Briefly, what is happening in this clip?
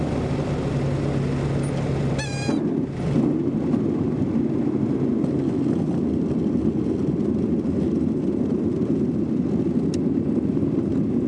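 Jabiru LSA 55 light aircraft's engine and propeller at low power on final approach, the engine note stepping up and down a few times.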